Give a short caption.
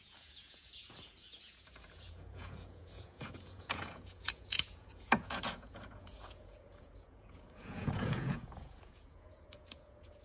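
Scattered taps and knocks of wooden pieces being handled.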